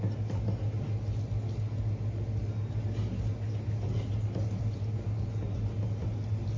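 Water running steadily over a steady low hum, with a few faint clicks.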